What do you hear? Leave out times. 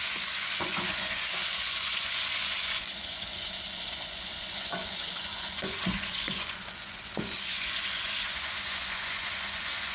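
Squid and shrimp sizzling in hot oil in a wok, stirred with a wooden spatula that scrapes and knocks against the pan.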